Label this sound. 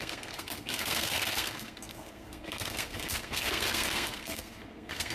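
plastic bag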